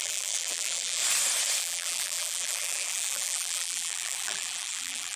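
Garlic paste dropped into hot mustard oil in a black iron wok, sizzling sharply as it goes in and then slowly quietening while it is stirred with a spatula.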